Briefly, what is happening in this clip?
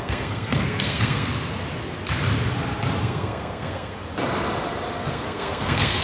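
Basketball game sounds: a ball bouncing on the court in a string of sharp knocks, with a few short high squeaks and voices in the background.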